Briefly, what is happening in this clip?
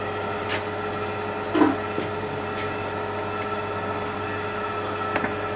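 Hand tools working the top triple clamp bolts of a motorcycle.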